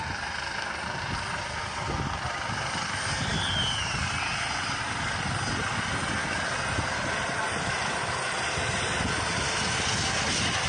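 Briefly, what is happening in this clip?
Coast Guard MH-65 Dolphin helicopter flying low overhead: a steady chop of rotor noise over a turbine rush.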